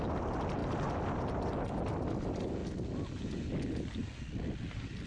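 Hardtail mountain bike riding down a damp dirt trail: tyres rolling and crunching over dirt and stones, with a steady rapid clatter from the bike over the bumps.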